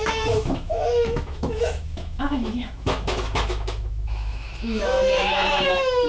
Escalpade school is a place intended for children who have intellectual disability, learning disability and physical deficiency. This school do Bobath NDT re-education (Neuro Developpemental Treatment).
This recording is a lunch time. A child doesn't want to eat. With solicitude, professor invites him to come and eat.
Ottignies-Louvain-la-Neuve, Belgium, 24 March 2016, 12:10